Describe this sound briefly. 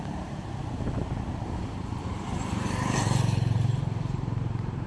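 Street sounds with motor vehicles passing.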